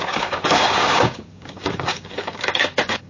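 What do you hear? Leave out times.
Figure packaging being handled.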